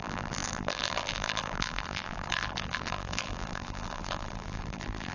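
Irregular metal knocks and scrapes of a Halligan bar's forks working at a padlock and its hasp, over the steady low rumble of a fire engine running.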